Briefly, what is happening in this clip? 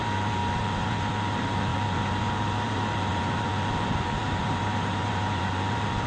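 Hafco AL336 metal lathe running with its three-jaw chuck spinning: a steady machine whine.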